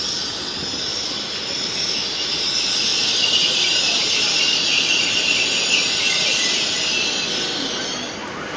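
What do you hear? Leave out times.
Passenger train running into the platform and braking to a stand.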